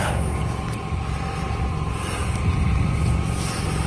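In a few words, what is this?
rumble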